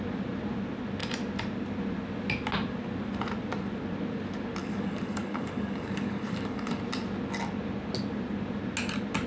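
Scattered light clicks and taps of hands handling a Walther Rotex RM8 air rifle's wooden stock and trigger guard while taking the stock off, over a steady low hum. A few sharper clicks come about two and a half seconds in and again near the end.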